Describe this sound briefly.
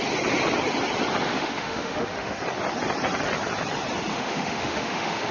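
Surf of a rough sea breaking in several lines and washing up a sandy beach: a steady, continuous wash of waves.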